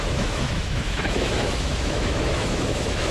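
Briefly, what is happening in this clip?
Wind rushing over the camera's microphone while snowboarding downhill, a heavy steady buffeting. Over it.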